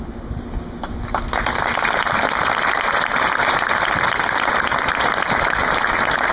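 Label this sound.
applause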